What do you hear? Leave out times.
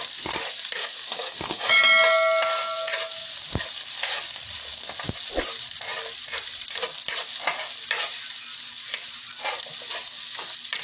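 Chopped garlic and onion sizzling in hot oil in a metal pan, sautéing toward golden brown, while a metal spatula scrapes and taps the pan in frequent short strokes.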